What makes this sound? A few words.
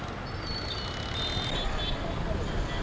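traffic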